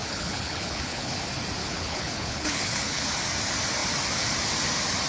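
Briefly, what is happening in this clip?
Steady rushing roar of brown flash-flood water pouring across fields.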